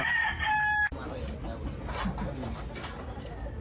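A rooster crowing. The crow is cut off suddenly about a second in, and only quieter background sound follows.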